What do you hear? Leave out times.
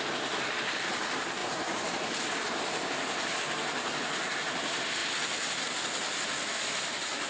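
Two steam locomotives working hard under load, with steam exhaust and hiss over the clatter of wheels on rail.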